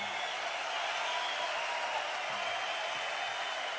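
Live rock concert audience applauding, a steady wash of clapping and crowd noise.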